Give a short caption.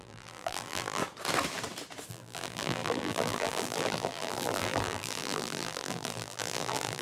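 Polystyrene foam packaging and cardboard rubbing, creaking and scraping as a boxed pump is worked up and out of its carton.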